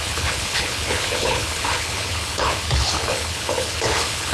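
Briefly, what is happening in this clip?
Red spice paste sizzling as it fries in a wok, stirred with a spatula. Irregular clicks and scrapes of the spatula against the pan sound over a steady frying hiss.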